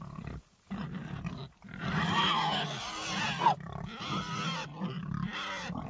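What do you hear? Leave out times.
Pigs grunting and squealing.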